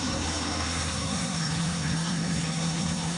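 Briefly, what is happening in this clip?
Kubota BX1870 sub-compact tractor's three-cylinder diesel engine running at a steady speed while the tractor pushes snow with its front plow; the engine note holds nearly constant, with only slow, gentle swells as the tractor moves nearer and farther.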